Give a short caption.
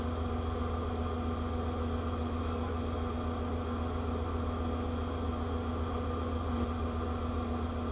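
Steady drone of a ship's running machinery heard on deck: a low hum with several steady tones over it, unchanging throughout.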